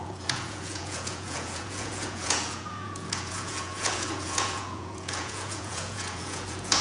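A small burnishing tool rubbing and scraping across paper and card in short, irregular strokes as glued paper pockets are pressed flat onto a card base, with a sharper stroke near the end.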